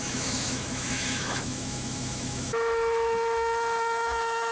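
Air hissing out of an off-road tire as the valve is pressed to air it down. About halfway through it changes abruptly to a steady, pitched whistle: air escaping through a brass tire deflator on another wheel's valve stem, making the tire "toot".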